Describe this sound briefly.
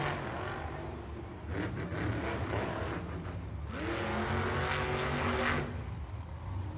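Monster truck engines revving and accelerating, the engine note rising and falling again and again.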